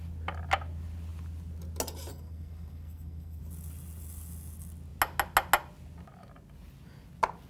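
Light metallic clinks of brass cartridge cases and the powder scale's pan being handled while checking powder charges, with a quick run of four clinks about four and a half seconds in. A soft hiss about three and a half seconds in is powder being poured from the pan into a case.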